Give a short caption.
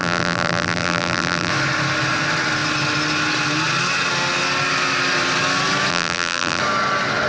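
Snowmobile engine running while under way, over steady track and wind noise.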